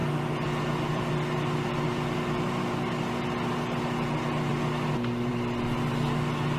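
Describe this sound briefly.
Microwave oven running with a steady hum.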